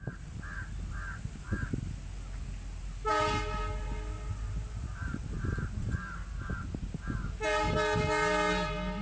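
Locomotive horn sounding two blasts: a short one about three seconds in and a longer one near the end. Between them, short high notes repeat about twice a second, over low knocking handling noise.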